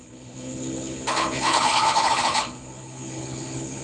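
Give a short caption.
Small combat robot's spinning carbon fiber dome, a full-body spinner, spooling up on its electric motor and running with a steady hum and a high whine.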